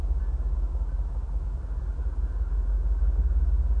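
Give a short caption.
Freight train of autorack cars rolling past at a grade crossing.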